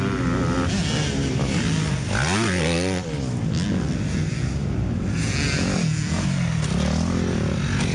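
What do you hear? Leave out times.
Several motocross bikes running around a dirt track. Their engine pitch rises and falls over and over as the riders accelerate, shift and ease off, with the engines overlapping.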